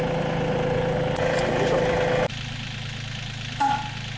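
Yanmar 30-horsepower diesel tractor engine idling steadily. About two and a half seconds in, the sound drops to a quieter, more distant low hum. Near the end a single short, sharp chirp cuts through.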